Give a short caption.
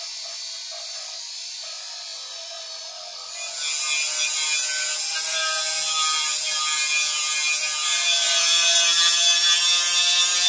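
Small handheld rotary tool running with a steady whine while its felt polishing wheel buffs compound into the painted plastic body of a scale model car.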